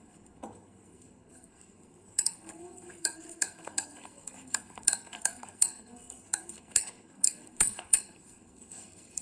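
Thick gram-flour batter being mixed with water in a stainless steel bowl, with sharp, irregular clinks against the bowl, about two a second, starting about two and a half seconds in and thinning out near the end.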